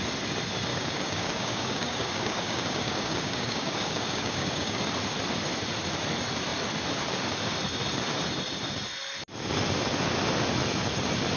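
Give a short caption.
Handheld angle grinder with a diamond blade cutting along the edge of a wall tile fixed in place: a loud, steady motor whine with grinding hiss.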